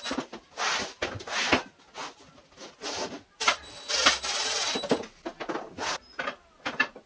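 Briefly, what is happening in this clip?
Wooden dowels and frame rails of a folding wooden rack being handled: dowels sliding and rubbing in their holes, with many light wooden knocks and clicks as the parts are fitted and folded.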